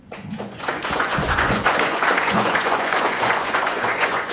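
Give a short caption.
Audience applause.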